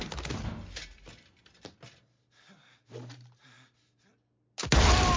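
Gunshots indoors: a loud shot just before dies away in the room's echo, a few faint mechanical clicks follow, and a second loud shot goes off about five seconds in.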